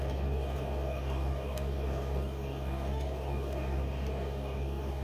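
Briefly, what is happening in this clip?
Skid steer engine and brush cutter running steadily at one constant speed: a loud, even low drone with faint scattered ticks.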